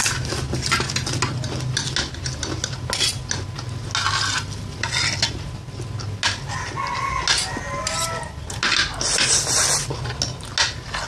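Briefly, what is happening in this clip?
Metal spoons and forks clicking and scraping on a ceramic plate during a meal.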